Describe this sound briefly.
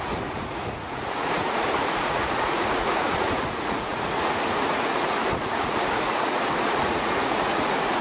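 Fast mountain stream rushing over rocks, with wind buffeting the microphone.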